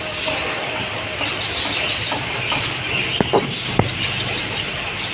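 Steady background hiss with two sharp clicks about half a second apart, a little past the middle.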